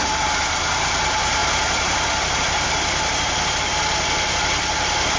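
The 1964 GMC pickup's 305 V6 engine running steadily at an even idle, moments after firing up following years of sitting.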